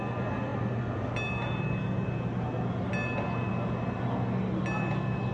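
Red Car streetcar's bell struck four times, evenly about every second and three-quarters, each strike ringing on with a clear two-note tone, over a steady low hum as the car comes along the track.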